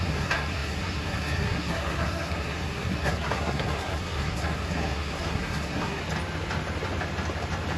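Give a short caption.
Hitachi crawler excavator's diesel engine running steadily as the machine travels on its steel tracks.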